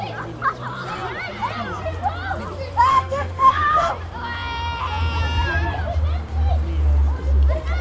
Champs à Nabord - la cour
Cornimont, France, February 2013